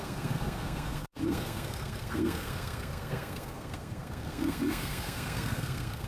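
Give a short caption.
Motorcycle engine running at low road speed with wind rumble on the rider's camera mic, with a few short louder bursts along the way.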